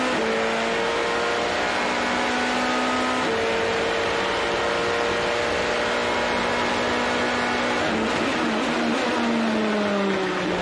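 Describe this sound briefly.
Indy NXT race car's turbocharged four-cylinder engine heard from the cockpit at speed, holding a steady high note with small gear-change steps.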